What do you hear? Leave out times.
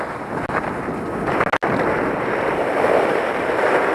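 Wind rushing over a head-mounted camera's microphone together with skis hissing and scraping over snow, swelling and easing in waves as the skier links turns down the slope. A couple of brief knocks stand out about a quarter and half way through.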